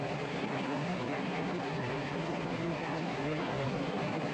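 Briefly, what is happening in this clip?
Steady rushing outdoor background noise with no distinct events: an even hiss like running water or wind on the microphone.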